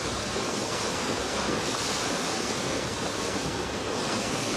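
Steady rush of open-sea water and waves, heavily overlaid by wind buffeting the microphone.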